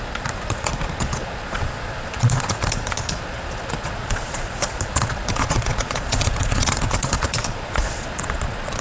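Typing on a computer keyboard: irregular runs of keystroke clicks with short pauses, busiest about two seconds in and again around six to seven seconds in.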